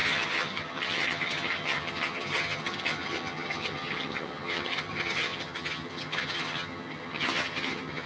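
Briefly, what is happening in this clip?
A clear plastic bag of birdseed crinkling as hands squeeze and knead it, the seeds shifting and rustling inside.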